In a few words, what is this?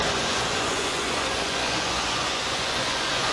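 ambulance siren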